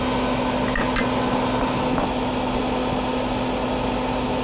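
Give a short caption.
Steady machine hum, like a running fan, with an even low tone, broken by a few small clicks and taps.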